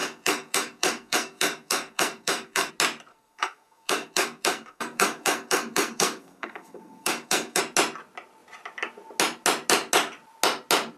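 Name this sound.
hammer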